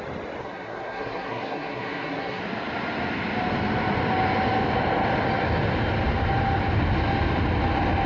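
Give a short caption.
Boeing 787-8's GEnx-1B turbofan engines at take-off power during the take-off roll.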